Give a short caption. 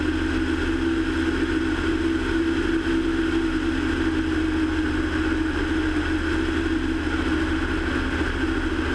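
Steady drone of a light single-engine airplane's piston engine and propeller in flight, heard from a camera mounted on the outside of the aircraft.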